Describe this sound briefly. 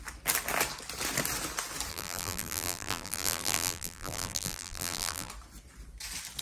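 Small plastic zip-lock bags of diamond painting drills crinkling and rustling as they are handled and sorted by hand, with two short lulls.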